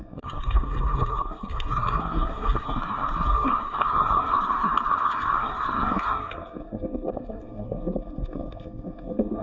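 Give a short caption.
Underwater sound picked up through a camera housing on a coral reef: a muffled low rumble and gurgle with many small crackling clicks.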